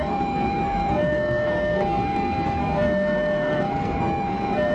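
Railway level-crossing warning alarm sounding a steady two-tone chime that swaps between a higher and a lower note about once a second. Under it runs the continuous wheel-on-rail noise of a container freight train passing the crossing.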